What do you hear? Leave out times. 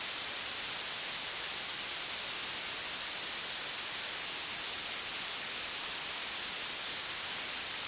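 Loud, steady static hiss like white noise, unbroken and unchanging, covering any sound from the match.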